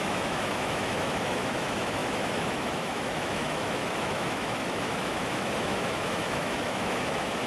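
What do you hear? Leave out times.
Dettifoss waterfall's steady, loud rush of falling water.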